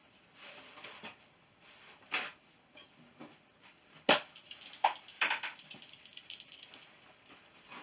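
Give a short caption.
Aerosol brake cleaner sprayed in short hissing bursts into a motorcycle's front brake drum to clear contamination, among sharp knocks and clatter of metal parts being handled.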